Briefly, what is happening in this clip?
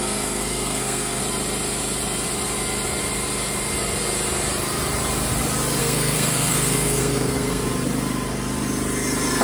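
Wood-Mizer LT35 portable band sawmill running steadily, its engine pulling the band blade through a southern yellow pine cant as it saws off boards.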